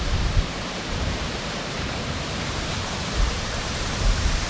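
Steady outdoor noise haze, typical of wind on the microphone, with uneven low rumbling gusts and no distinct events.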